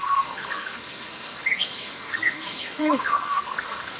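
White-rumped shama (murai batu) singing: several short bursts of whistled notes that rise and fall, some held briefly, with pauses between phrases.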